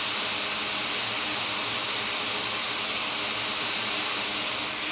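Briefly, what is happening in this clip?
Hot air rework station blowing a steady hiss of hot air over a BGA chip, reflowing its solder.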